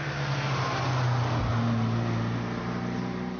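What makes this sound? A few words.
car engine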